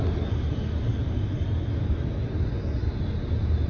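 ThyssenKrupp scenic traction elevator car travelling in its hoistway, heard from inside the glass car: a steady low rumble with a faint high whine over it.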